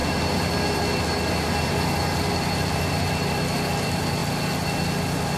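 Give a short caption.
Diesel locomotive idling steadily, a constant low hum with a few steady higher tones, over the even hiss of falling rain.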